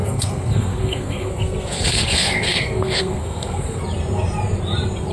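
Small birds chirping faintly over a low, steady rumble, with a brief run of rustling noise about one and a half seconds in.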